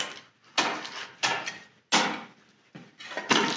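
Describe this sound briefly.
Metal hand trowels scraping and scooping mud off a small rug and tipping it into a bucket: irregular scrapes and knocks with short pauses between them.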